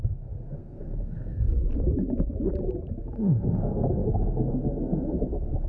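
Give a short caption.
Underwater bubbling and gurgling of a snorkeler's exhaled air, heard through a camera below the surface.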